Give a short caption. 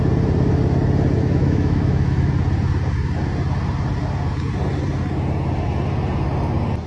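Motor vehicle engine running steadily at highway cruising speed, with road and wind noise.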